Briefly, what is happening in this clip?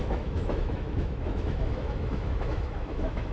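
Express passenger train running on the line: a steady heavy rumble with irregular clickety-clack of the wheels passing over rail joints.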